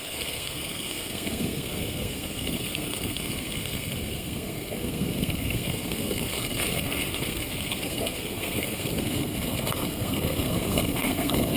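Wind buffeting a GoPro's microphone over the rumble of mountain bike tyres rolling on a dirt trail, growing louder toward the end as the bike picks up speed, with a single sharp click about nine and a half seconds in.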